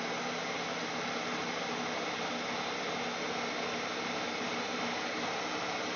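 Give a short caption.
Ninja countertop blender motor running loud and steady on its mix setting, blending a thick cake batter, with a steady whine over the motor noise.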